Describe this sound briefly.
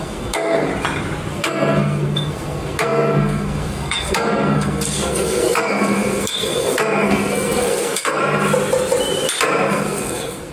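Sledgehammer blows on the steel teeth of an excavator bucket.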